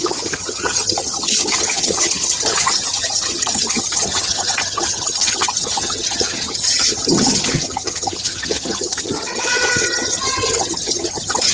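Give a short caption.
Kadhi simmering in a kadai over a wood-fired clay chulha: a faint, steady bubbling hiss with many small pops and crackles from the pot and the burning wood.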